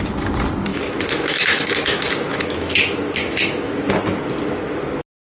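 Hard plastic Tobot transforming robot-car toys handled on a tabletop: a sharp click at the start, then scattered small clicks and clacks of plastic parts. The sound cuts to silence a little past four and a half seconds in.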